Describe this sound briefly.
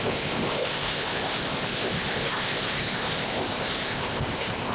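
Steady, even water noise: a dense rain-like hiss that holds at one level without breaks.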